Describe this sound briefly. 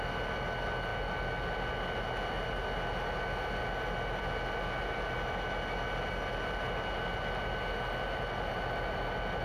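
EMD GP38-2 diesel-electric locomotives, each with a 16-cylinder two-stroke engine, running steadily close by, with a constant hum and hiss and a steady whine on top.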